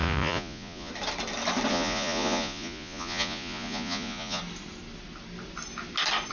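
Sewing machine stitching, stopping under half a second in; then soft handling of the cloth with a few light clicks, and a short rustle about five and a half seconds in.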